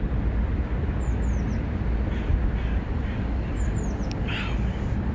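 Outdoor ambience: a steady low rumble of distant traffic, with birds giving pairs of high, quickly falling chirps three times and a harsher, scratchy call about four seconds in.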